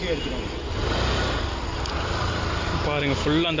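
A motor vehicle passing: a low rumble with a swell of road noise, and a man's voice starting near the end.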